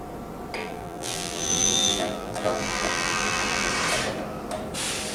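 Fadal 4020HT vertical machining center making an automatic tool change with its 25-tool side-mounted changer: several bursts of air hiss from the pneumatic tool release, the longest in the middle, with a sharp click near the end, over the steady hum of the running machine.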